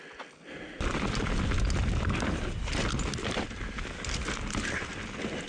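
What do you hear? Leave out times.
Mountain bike riding fast down rocky singletrack: tyres crunching over dirt and stones, with the chain and frame rattling and clicking.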